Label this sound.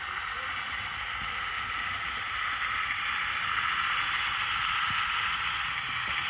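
RC snow groomer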